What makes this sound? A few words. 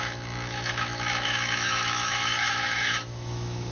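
bench grinder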